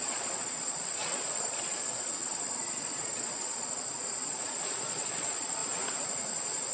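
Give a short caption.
Insects droning steadily in forest, one unbroken high-pitched whine with a few faint short sounds now and then.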